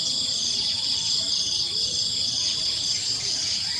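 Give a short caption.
A steady, high-pitched chorus of insects: an even, pulsing trill over a continuous buzz.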